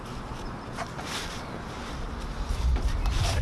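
Parachute suspension lines and a nylon deployment bag being handled as the lines are stowed into rubber bands, with faint rustles. An irregular low rumble comes in about two and a half seconds in and is the loudest part.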